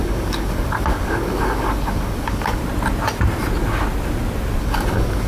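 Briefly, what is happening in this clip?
Scattered small plastic clicks and taps as the opened plastic housing of a Xiaomi Mi Drone 4K remote controller is handled and a part of its shell is worked loose.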